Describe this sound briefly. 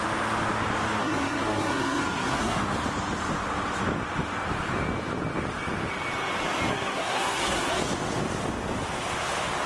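Steady roar of an approaching Airbus A330-300 airliner's jet engines on final approach, heard against outdoor traffic and wind noise, with slow swells.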